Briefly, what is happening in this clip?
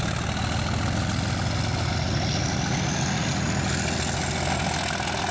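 Class 37 diesel locomotive's English Electric V12 engine running as it passes light engine and draws away.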